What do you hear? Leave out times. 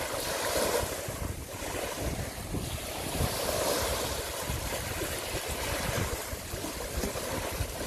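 Wind blowing across the microphone outdoors.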